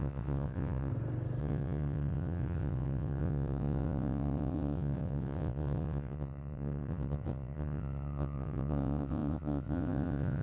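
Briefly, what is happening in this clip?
Motorcycle engine running under way, its pitch rising several times as it accelerates through the gears, over a steady rush of road and wind noise.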